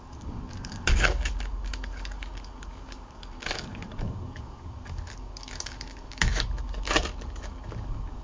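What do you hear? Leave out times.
Foil wrappers of Panini Illusions football card packs being torn open and crinkled by hand.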